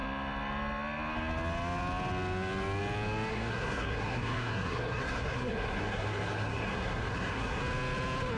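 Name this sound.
motorcycle engine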